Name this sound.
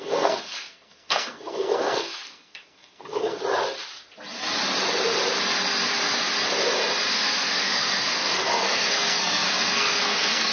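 vacuum cleaner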